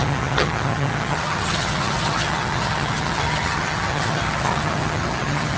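Churro dough deep-frying in hot oil: a steady sizzle with scattered crackles.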